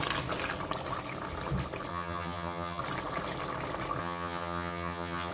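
A pot of watery goat stew boiling steadily, with a busy bubbling and many small pops as it cooks down to thicken. A silicone spatula stirs through it near the start.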